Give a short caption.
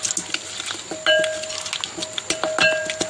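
A spoon stirring a thick yogurt-and-cream marinade in a cut-glass bowl: irregular scrapes and knocks against the glass, several of them setting the bowl ringing briefly.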